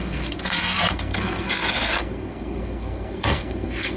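Cordless drill running in two short bursts with a high motor whine, backing out screws from the air handler cover, then a single knock about three and a half seconds in.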